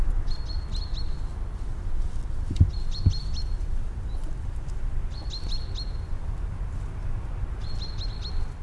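A bird singing a short, high phrase (a held note followed by a few quick downward notes), four times about two and a half seconds apart, over a steady low rumble.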